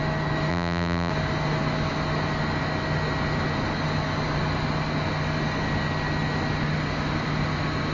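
Steady drone of plant-room machinery (pumps, air-handling equipment and pipework) running continuously, with a low hum and a few faint steady whine tones above it. The room is too noisy to be comfortable.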